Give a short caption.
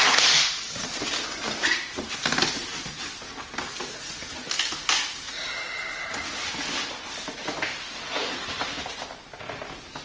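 Cardboard shipping box being opened by hand: flaps folded back and plastic wrap and packaging rustling and crinkling in a string of loud, irregular rustles and scrapes.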